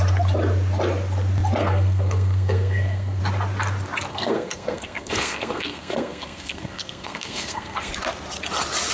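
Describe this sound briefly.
Close-up eating sounds: a person chewing noodles, with small irregular clicks and smacks.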